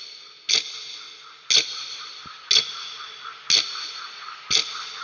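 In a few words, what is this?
clock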